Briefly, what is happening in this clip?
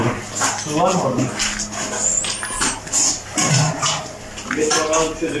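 Steel plastering trowels scraping and clinking against a hawk, a bucket and the wall as plaster mortar is scooped and spread, in irregular strokes. A steady low hum runs underneath.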